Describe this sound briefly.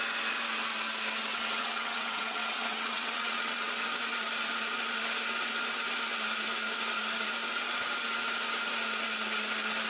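Electric mixer grinder running steadily at one unchanging pitch, grinding ginger and garlic with a little water into a paste.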